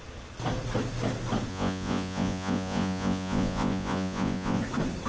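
A machine running with a fast, even chugging of about five pulses a second over a hiss, starting about half a second in.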